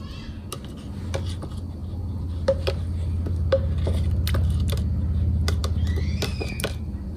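A metal spoon stirring boba pearls and syrup in a plastic cup, with irregular clicks and scrapes of the spoon against the cup over a low steady hum.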